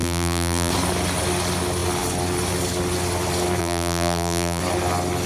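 Super Puma rescue helicopter's main rotor and turbines running at lift-off power as it rises off the helipad: a loud, steady rotor beat with a constant high turbine whine.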